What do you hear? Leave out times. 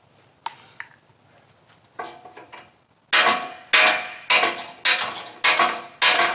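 Hammer striking a steel hay ring section, the metal ringing after each blow. Two blows, a pause with a few light taps.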